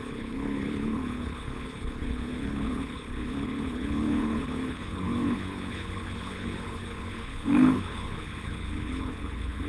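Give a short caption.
Dirt bike engine running and revving up and down as it is ridden over a rough forest track, heard from the rider's helmet.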